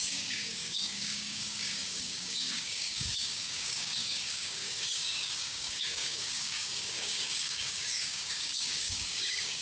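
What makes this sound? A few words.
birds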